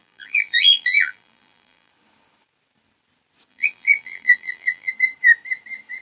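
High whistle-like notes over dead silence: a quick cluster of chirps about half a second in, then a run of short notes at about four a second, near one pitch, from about three and a half seconds in.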